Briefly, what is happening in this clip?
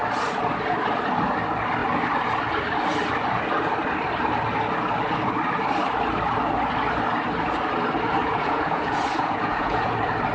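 Steady background hum and hiss, with a few faint light clicks as wooden ice-cream sticks are handled and set down on a paper worksheet.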